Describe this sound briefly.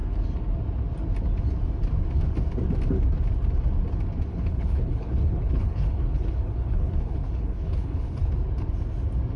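Steady low rumble inside an Amtrak Superliner sleeping car as the train rolls along the track, with faint scattered ticks over it.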